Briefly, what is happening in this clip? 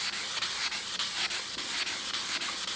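Sandpaper rubbed in rapid back-and-forth strokes over the steel blade face of a Victorinox chef's knife, polishing out scratches.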